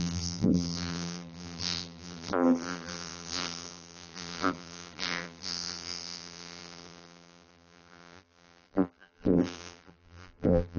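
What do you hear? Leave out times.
Wooden rolling pin rolling out a sheet of pizza dough on a pastry mat: a continuous rubbing, scraping sound with occasional knocks as it goes back and forth. After a lull, the dough sheet is handled and smoothed on the table, with three sharp knocks and a brief rustle.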